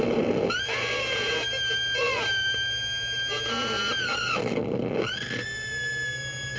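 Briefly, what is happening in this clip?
A young woman screaming on a slingshot thrill ride.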